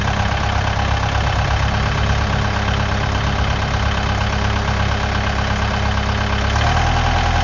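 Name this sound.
tractor engine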